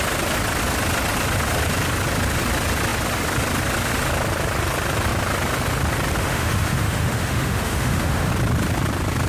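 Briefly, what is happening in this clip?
Helicopter engine and rotor noise, steady and unbroken, heard from aboard the aircraft.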